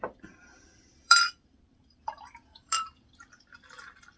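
Beer poured from a glass bottle into a pint glass, with two sharp ringing glass clinks, the louder about a second in and the other about two and a half seconds in, then a short soft pour near the end as the last of the bottle goes in.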